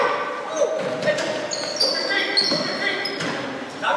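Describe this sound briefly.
Basketball bouncing on a hardwood gym floor during game play, ringing in a large hall, with people's voices talking and calling throughout.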